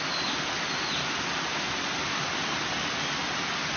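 Steady, even rushing of running water, with a few faint, short, high chirps about half a second and a second in.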